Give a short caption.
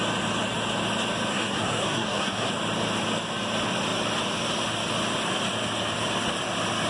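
Gleaner C2 combine harvesting soybeans: a steady engine drone under load, mixed with the constant rushing noise of its header and threshing works.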